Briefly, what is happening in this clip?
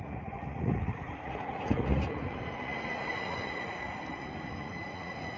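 Stadler Tango low-floor tram heard from inside the car.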